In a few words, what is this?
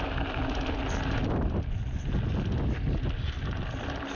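wind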